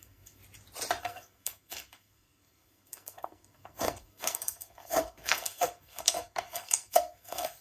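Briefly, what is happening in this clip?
Slime being kneaded and stretched by hand, giving soft, sticky clicks and crackles.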